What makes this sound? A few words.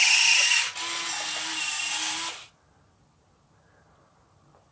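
motor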